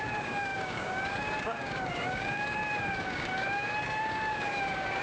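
Fire engine siren wailing, its pitch rising and falling slowly and evenly, over a steady rushing background noise.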